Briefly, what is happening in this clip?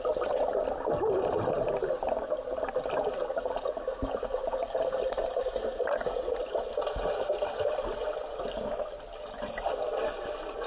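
Muffled underwater swishing and bubbling of swimmers moving through pool water, recorded underwater, with occasional sharp knocks.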